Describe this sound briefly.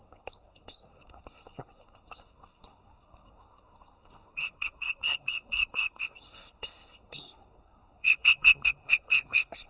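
Ospreys at the nest calling: four runs of rapid, sharp whistled notes, six to eight notes each.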